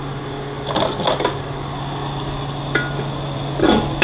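Metal tools clinking on steel transmission parts, then two sharp metal-on-metal strikes near the end, from a hammer on a bushing driver at the 6L80E pump bushing. A steady low hum runs underneath.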